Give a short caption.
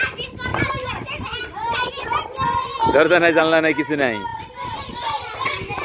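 Several boys shouting and calling out to one another outdoors.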